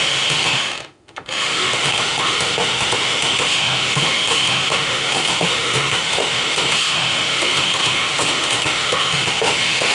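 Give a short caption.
The small battery-powered motor and gear mechanism of a paper-craft Wani Wani Panic crocodile whack-a-mole toy, running with a steady whir and a stream of clicks and rattles as the crocodiles pop in and out, mixed with taps of a small toy hammer.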